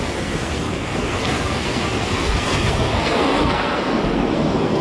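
Small waves washing in over sand and around jetty rocks in shallow water, with wind buffeting the microphone.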